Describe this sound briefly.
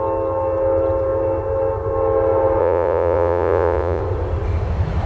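Nathan K5LA five-chime air horn on an Amtrak P42DC diesel locomotive sounding.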